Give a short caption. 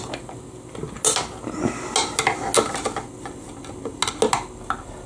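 Scattered sharp metallic clicks and taps as a screwdriver pries a snap ring out of the clutch drum of a Toyota U140 automatic transaxle.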